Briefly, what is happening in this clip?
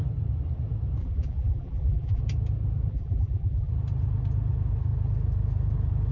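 Semi-truck diesel engine droning steadily with road noise, heard inside the cab while cruising on the highway.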